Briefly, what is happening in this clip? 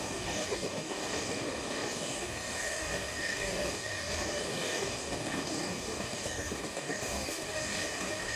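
Empty coal hopper cars rolling past at speed: steel wheels rumbling and clattering over the rails, with steady high-pitched wheel squeal over the top.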